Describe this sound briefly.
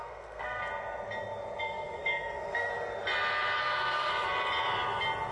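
Model railroad locomotive's sound system playing train horn sounds through its small speaker.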